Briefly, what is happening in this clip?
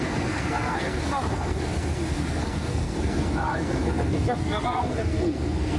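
Steady low drone of a berthed ferry's engines mixed with wind and waves washing over the pier, with people's voices calling out now and then.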